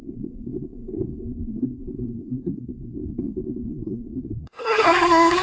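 Muffled low water noise of an underwater recording, with nothing above a low rumble. About four and a half seconds in, it cuts to a sea lion pup calling: a loud, long, wavering cry.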